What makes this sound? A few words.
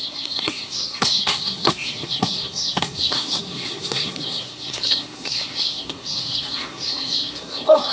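football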